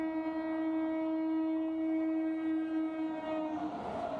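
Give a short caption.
Express passenger coaches rushing past at speed, with a fast clickety-clack of wheels over rail joints. The sound cuts out.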